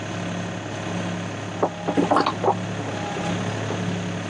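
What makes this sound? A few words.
mini excavator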